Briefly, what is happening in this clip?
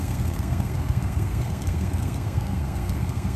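Green beans and onions sizzling steadily in a frying pan as they brown, over a low rumble.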